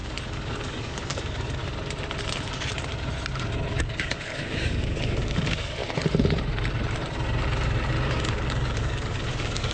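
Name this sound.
truck engine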